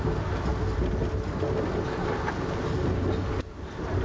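Amtrak Northeast Regional passenger train rolling along the track, heard from inside a coach: a steady low rumble of wheels on rail with a faint rattle and a few steady tones, dipping briefly near the end.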